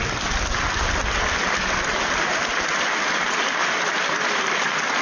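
Audience applauding steadily at the end of a concert band piece, while the band's last low notes die away in the first second or two.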